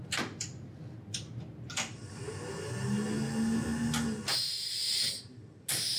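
Clicks of relays and switches on an electric relay control trainer, then its small motor running with a low hum for about two seconds and a loud burst of compressed air hissing out near the end as the pneumatic cylinders work.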